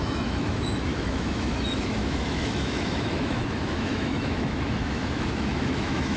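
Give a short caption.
Double-stack intermodal freight train's well cars rolling past: a loud, steady rumble of steel wheels on the rails.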